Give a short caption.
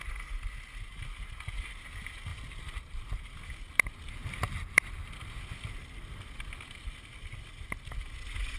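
Mountain bike descending a gravel forest trail at speed: a steady crunch and hiss of tyres on loose gravel with wind rumble on the microphone, broken by sharp rattles and knocks of the bike over bumps.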